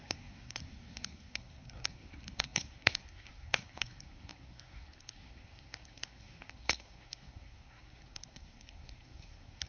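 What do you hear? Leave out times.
Pans frying and simmering over a wood fire: irregular sharp pops and crackles over a low rumble.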